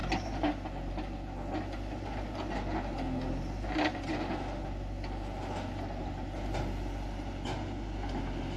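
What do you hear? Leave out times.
JCB 3DX backhoe loader's diesel engine running steadily as it digs soil and swings it into a tractor trolley, with scattered knocks of clods and the bucket.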